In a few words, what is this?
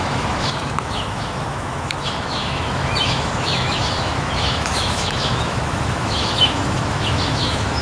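dog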